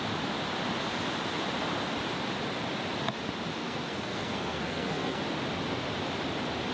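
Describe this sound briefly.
Heavy storm surf breaking on a rocky shore in strong wind: a dense, steady rush of water and wind.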